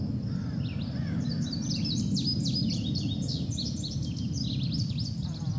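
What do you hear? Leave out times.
Bird calls and chirps over a steady high tone and a low rumble.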